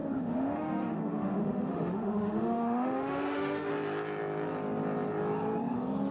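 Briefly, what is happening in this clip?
Drift cars' engines revving hard in a tandem drift, pitch swinging up and down over and over as the drivers work the throttle, with tyre screech underneath.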